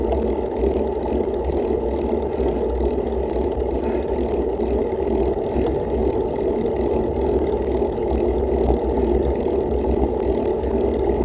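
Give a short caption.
Steady wind rumble and tyre-on-asphalt noise from a road bike riding along, picked up by a handlebar-mounted action camera.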